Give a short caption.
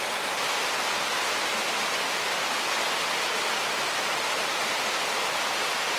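Steady rush of water from a small waterfall spilling into a rocky stream and running over the boulders below it.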